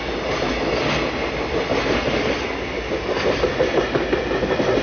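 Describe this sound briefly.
Wagons of a long container freight train rolling past, the wheels clattering over the rail joints in a repeated clickety-clack.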